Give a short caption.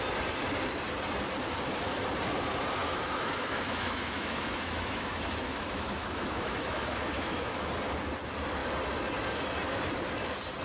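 Horn of the lead Norfolk Southern SD60I diesel locomotive sounding for a grade crossing.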